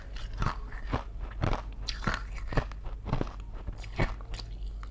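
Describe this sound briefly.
Thin-walled hollow ice being bitten and chewed close to the microphone: a dense, irregular run of sharp crunches and cracks.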